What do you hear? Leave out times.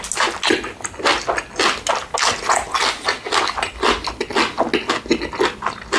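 Close-miked eating sounds.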